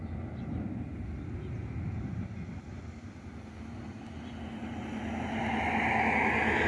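Metra commuter train approaching: a steady low diesel rumble that grows steadily louder from about five seconds in as the train nears.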